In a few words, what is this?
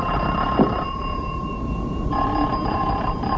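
telephone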